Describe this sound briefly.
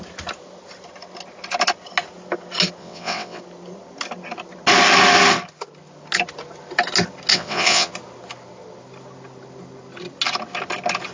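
Light clicks and knocks from handling small wooden parts and plastic spring clamps.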